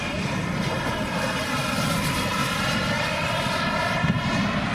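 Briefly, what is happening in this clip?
Twin jet turbines of a large radio-controlled model A-10 Warthog flying past, a layered whine over a low rush.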